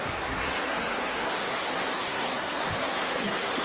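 Shallow snowmelt creek running over rocks and gravel riffles, a steady rushing of water, with a few faint clicks.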